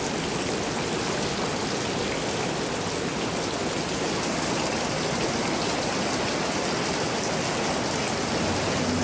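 Rain-swollen, muddy stream rushing steadily, with rain falling. A faint low hum joins near the end.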